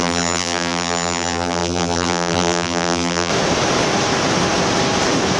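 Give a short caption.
Magnesium wire treatment station working on a ladle of molten iron for ductile iron.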